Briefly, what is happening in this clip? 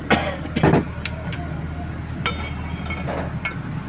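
Steel parts of a hydraulic cylinder clinking and knocking together as it is assembled by hand. There are scattered sharp metallic knocks.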